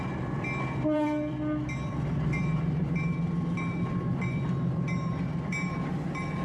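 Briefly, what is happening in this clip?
EMD SW9 switcher locomotive with a 12-cylinder 567B diesel engine passing close by and pulling away.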